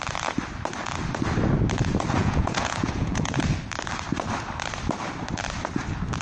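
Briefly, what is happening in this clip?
Brothers Pyrotechnics Fireworks Crazy Mini, a 100-shot consumer firework cake, firing shot after shot in rapid succession.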